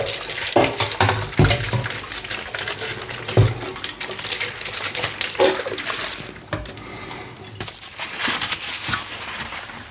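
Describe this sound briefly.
A wet circuit board being shaken over a stainless steel sink: water spattering and dripping onto the steel, with a few sharp knocks.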